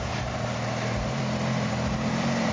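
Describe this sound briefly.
Lifted Toyota 4Runner's engine running at low revs as it crawls over boulders, its note rising and falling a little with the throttle. Short low thumps come and go through most of it.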